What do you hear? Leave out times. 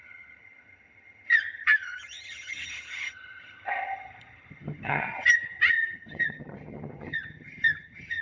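Husky puppy whimpering and yelping in many short, high, falling cries.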